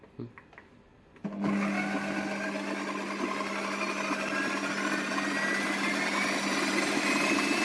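Electric food processor switched on about one and a half seconds in, its motor running steadily as it purées chunks of sweet potato in a milk, cream, ghee and sugar mixture into a paste; the whine creeps slightly upward as it runs.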